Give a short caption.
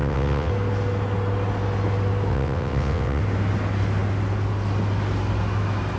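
A steady, constant low hum of an engine running at idle, over a broad outdoor noise.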